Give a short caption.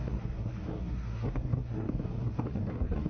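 Small harbour ferry under way: the steady low drone of its engine, with wind buffeting the microphone.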